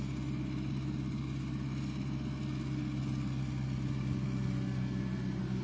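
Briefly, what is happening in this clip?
Hitachi hydraulic excavator's diesel engine running at a steady pitch while the machine digs and lifts mud.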